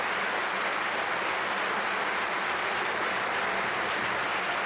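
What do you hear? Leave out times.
Opera house audience applauding, a long, steady ovation with no orchestra or singing.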